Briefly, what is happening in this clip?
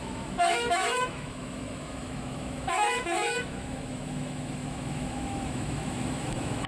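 Vehicle horns blaring over a steady rumbling background of engines and rushing floodwater.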